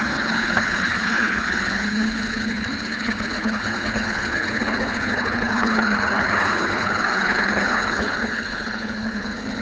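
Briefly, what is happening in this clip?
HO scale model train running on its track, heard from a camera riding on board.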